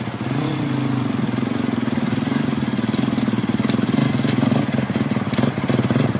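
Dirt bike engine running at low, steady revs while riding slowly over a rocky trail, with a quad's engine behind it, growing louder as they approach. Scattered clicks of loose stones under the tyres about halfway through.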